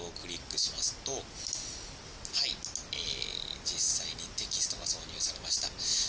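Soft, half-whispered muttering with breathy hiss, broken by a few sharp computer mouse clicks, some in quick pairs, as a header style is chosen from a menu.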